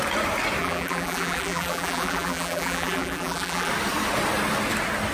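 Ice hockey rink noise: skates scraping and carving on the ice with a few light stick or puck clicks, over a steady low hum.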